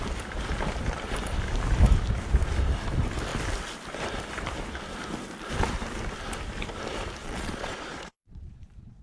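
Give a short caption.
A mountain bike rolling over a rough grassy moorland track, with tyre noise, a few light rattling knocks and wind buffeting the camera microphone as a low rumble.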